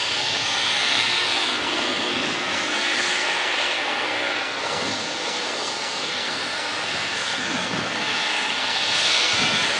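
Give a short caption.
Leonardo AW139 helicopter running on the ground with its twin Pratt & Whitney PT6C turboshaft engines turning the rotors: a steady turbine whine under rotor noise.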